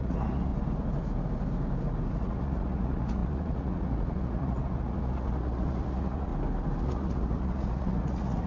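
Steady drone of an Airbus A380's cabin in cruise flight: engine and airflow noise, a deep even rumble with a hiss above it.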